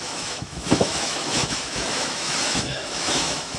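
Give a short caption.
Clothing and boots scraping and rubbing against rock while squeezing through a tight cave passage, in uneven swells with a few brief knocks.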